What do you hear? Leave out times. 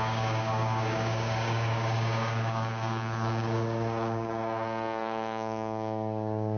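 Thrush 510G agricultural plane's GE H80 turboprop at takeoff power during the takeoff roll: a steady low propeller drone with a stack of overtones.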